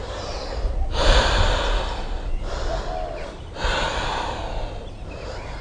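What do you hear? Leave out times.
A woman breathing heavily through a yoga flow.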